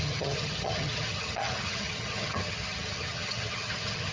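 Wooden spatula stirring diced chicken in a nonstick wok, knocking and scraping against the pan four times in the first two and a half seconds, the loudest about one and a half seconds in, over a steady sizzle of the meat sautéing.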